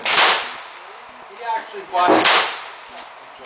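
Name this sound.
pistol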